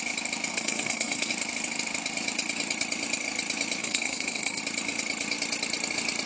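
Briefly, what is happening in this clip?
Weedeater Featherlite 17cc two-stroke engine, converted for RC aircraft use, idling steadily and evenly.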